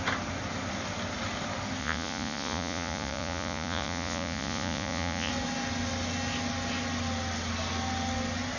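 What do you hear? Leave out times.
Diesel engines of hydraulic crawler excavators running steadily, the pitch sagging and recovering now and then as the machines take load. Short knocks and cracks come through at times.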